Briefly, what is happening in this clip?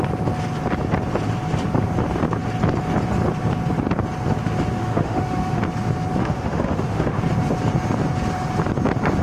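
HarbourCat ferry's diesel engines running steadily under way, with wind buffeting the microphone and a steady high whine over the engine noise.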